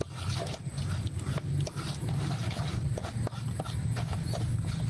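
Knife blade clinking and scraping against a stainless steel bowl as sambal is stirred, in scattered sharp clicks, over a loud steady low rumble.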